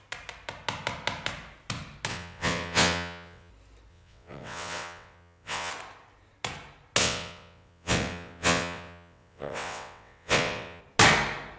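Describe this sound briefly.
A sledgehammer head is struck again and again onto the glass of a Sony Xperia Z smartphone lying on concrete, each hit a sharp knock with a short ringing tail. The blows come irregularly.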